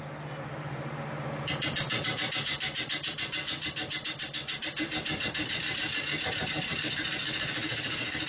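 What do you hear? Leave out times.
A gouge roughing a spalted-wood blank spinning on a Reeves drive lathe at 420 RPM.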